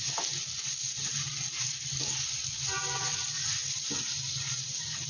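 Green chillies and spices sizzling steadily in hot oil in a metal kadai while a spatula stirs them, with a few light scrapes of the spatula against the pan.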